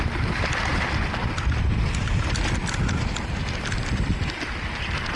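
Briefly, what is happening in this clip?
Bicycle rolling fast downhill on a dirt and gravel track: wind buffeting the microphone over a low tyre rumble, with many small clicks and rattles from the bike and stones.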